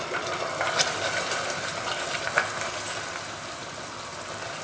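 Spoon stirring condensed milk into melted butter and sugar in a saucepan on the heat, the mixture sizzling steadily, with a few sharp scrapes and knocks of the spoon against the pan.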